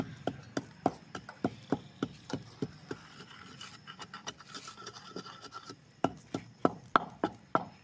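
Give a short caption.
Wooden pestle pounding spices in a clay mortar.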